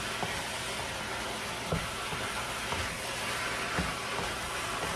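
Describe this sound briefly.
Cubed beef sizzling steadily as it browns in a frying pan, stirred with a wooden spatula.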